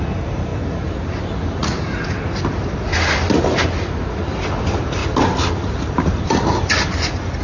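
A few sharp knocks of a tennis ball being struck or bouncing, at irregular gaps of one to two seconds, the three loudest in the middle and latter part, over a steady low background.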